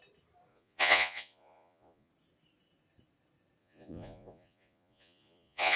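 Dried cloves and other spice pieces dropped by hand into a ceramic bowl: two short clattering rattles about five seconds apart, with a softer knock between them.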